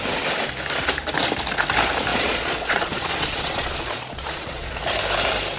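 Tissue paper rustling and crinkling as it is lifted and folded back out of a shoe box, a continuous run of crackles that eases off briefly about four seconds in.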